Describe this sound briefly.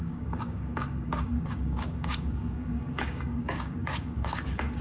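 Flour-and-water sourdough starter paste being mixed by hand in a stainless steel bowl: irregular wet scraping and rubbing against the metal sides.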